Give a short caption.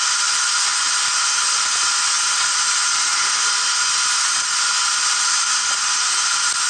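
Milling machine running steadily with a high-pitched whine and hiss while it takes small cuts to form the lobes of a model-engine camshaft held in a dividing head.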